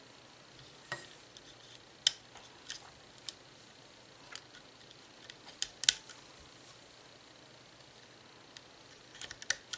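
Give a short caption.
Irregular light clicks and snaps as rubber bands are stretched onto the plastic pegs of a rubber-band loom and fingers knock against it, over a faint steady hum.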